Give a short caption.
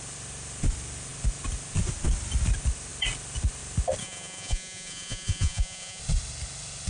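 Wind buffeting the nest camera's microphone in irregular low thumps, with a few faint short high chirps in between.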